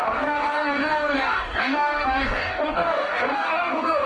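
A man speaking continuously, in the manner of a commentator.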